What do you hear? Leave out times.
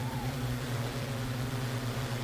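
Yuneec Q500 quadcopter's electric motors and propellers running with a steady hum as it hovers.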